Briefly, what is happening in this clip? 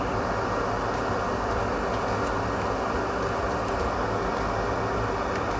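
Steady fan-like background noise, an even hiss with a low hum, with no distinct events.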